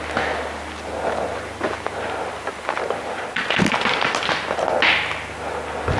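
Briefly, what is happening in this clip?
Paintball markers firing: scattered single pops.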